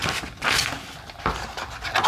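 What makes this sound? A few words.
paper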